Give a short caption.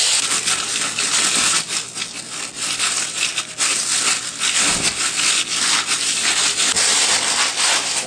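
Thin plastic refill bag of a diaper disposal bin rustling and crinkling as it is handled.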